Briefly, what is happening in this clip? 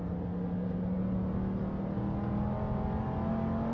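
Sports car engine running steadily, slowly rising in pitch as it accelerates.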